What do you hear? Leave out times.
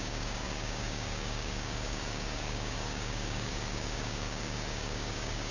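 Steady hiss with a low hum underneath: the amplified noise floor of an EVP recording from a quiet room.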